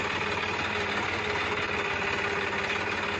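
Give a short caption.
Massey Ferguson 241 DI tractor's three-cylinder diesel engine running steadily as the tractor drives, heard loud and close from the driver's seat.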